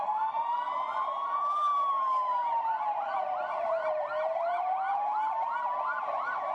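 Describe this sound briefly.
Several police car sirens sounding together.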